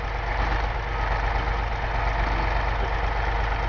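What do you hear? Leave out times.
Ural timber truck's engine running steadily while its hydraulic loader crane loads logs.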